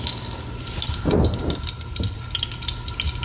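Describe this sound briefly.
Onion pieces sizzling and crackling in hot avocado oil in an aluminum pot, stirred with a wooden spatula.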